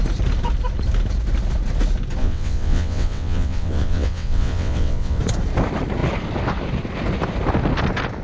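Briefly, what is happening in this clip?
Ford Bronco driving on a rough dirt trail, heard from inside the cabin: a steady low rumble of tyres and suspension with constant rattling and clicks.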